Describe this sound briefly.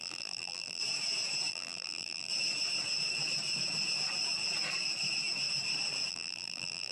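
Steady high-pitched insect drone from the surrounding forest, one unchanging whine with fainter higher tones above it, with a few faint ticks and rustles.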